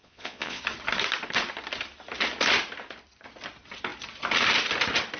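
Brown paper grocery bag crinkling and rustling in several short bursts as hands rummage in it and pull items out.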